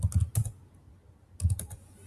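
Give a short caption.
Typing on a computer keyboard.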